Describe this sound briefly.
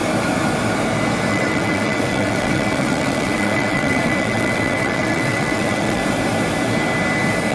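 Handheld craft heat gun running, blowing hot air to dry a fresh coat of gold paint on a small wooden plaque.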